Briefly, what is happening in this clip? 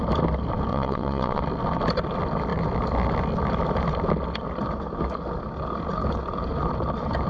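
Mountain bike riding fast down a dirt trail: a steady rumble of wind buffeting the camera's microphone and tyres rolling on dirt and leaves, with frequent clicks and clatters from the bike over bumps.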